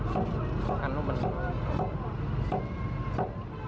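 A steel cleaver chopping vegetables on a thick round wooden chopping block: six sharp chops, one roughly every half to two-thirds of a second.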